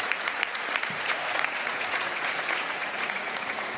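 Audience applauding: many hands clapping, thinning out near the end.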